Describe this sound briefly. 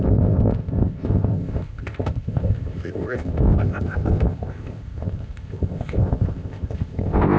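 Wind buffeting the microphone, a gusting rumble that keeps rising and falling.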